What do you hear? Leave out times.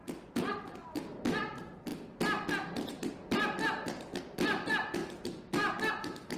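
Kathak dance footwork.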